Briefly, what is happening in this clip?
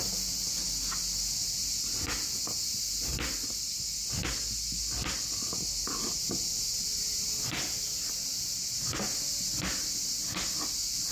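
Kitchen knife cutting potatoes on a plastic cutting board.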